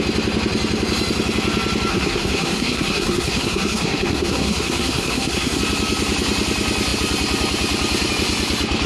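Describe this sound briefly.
Stationary single-cylinder diesel engine running at a steady speed with a fast, even firing beat, belt-driving a band sawmill.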